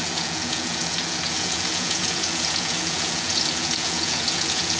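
Sliced pointed gourd (potol) frying in hot mustard oil in a steel kadai: a steady sizzle with fine crackles, over a faint steady low hum.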